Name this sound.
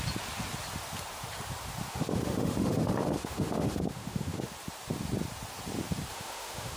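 wind noise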